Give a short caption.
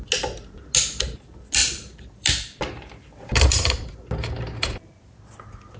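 Irregular sharp clicks, snaps and clacks of metal and plastic camera-rig parts being handled and locked together on a DJI RS3 Pro gimbal: handles, mounting plates and clamps clicking into place.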